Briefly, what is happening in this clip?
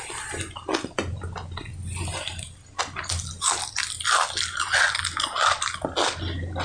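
A person biting and chewing crispy fried chicken kebab.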